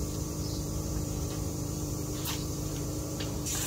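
Submersible water-feature pump (AP3000) running with a faint, steady hum, pushing water into newly plumbed lines with all the taps shut. There is a click about two and a half seconds in, and near the end a hiss of water spraying from a leak in the fittings.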